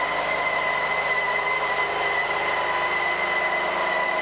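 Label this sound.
motorcycle engine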